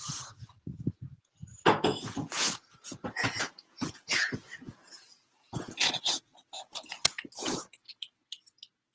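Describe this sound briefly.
Handling noise on the camera's microphone.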